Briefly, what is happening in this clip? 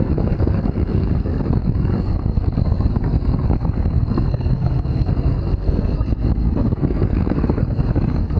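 2004 BMW R1200GS flat-twin engine running under way, heard from on the bike, its pitch rising and falling a few times as the revs change through the bends. Road and wind noise fill in underneath.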